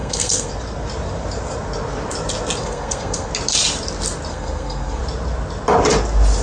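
Salt being sprinkled by hand onto tomato-topped cauliflower slices on a parchment-lined baking tray: faint, scattered high-pitched ticks of falling grains. A single louder knock comes about five and a half seconds in.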